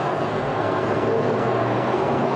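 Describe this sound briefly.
A field of IMCA Modified dirt-track race cars racing, their V8 engines making a loud, continuous din. Several engine notes rise and fall as the cars pass.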